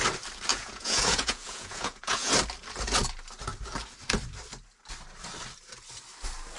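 Box cutter slitting the packing tape on a large cardboard box, then cardboard flaps scraping and rustling as the box is pulled open and handled, with scattered knocks.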